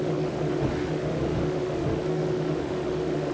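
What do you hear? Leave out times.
Steady low machine hum with a few constant tones, holding an even level throughout.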